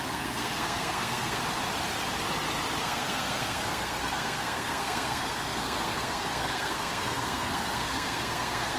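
Water from a small waterfall pouring over a stone ledge and splashing into a rocky pool: a steady, unbroken rush.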